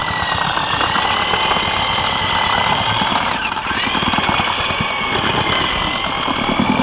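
Handheld electric paddle mixer running steadily, its motor whining as the paddle churns cement-and-sand mortar in a steel wheelbarrow. The motor's pitch sags briefly about halfway through and then picks back up as the load on the paddle changes.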